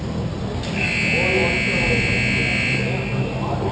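Arena scoreboard buzzer sounding one steady, high-pitched tone for about two and a half seconds, starting about a second in.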